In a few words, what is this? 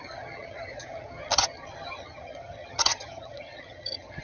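camera shutter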